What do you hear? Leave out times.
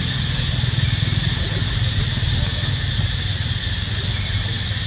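Forest ambience.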